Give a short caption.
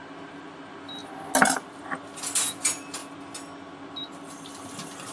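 A steel ladle stirring and scraping thick cooked dal in a steel pressure-cooker pot.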